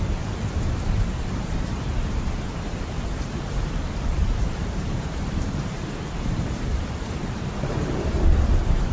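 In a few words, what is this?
thunderstorm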